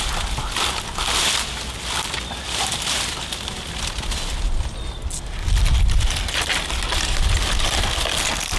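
Dry brush, twigs and leaves rustling and crackling in irregular bursts as someone pushes through brambles and undergrowth. A low rumble comes in about five and a half seconds in.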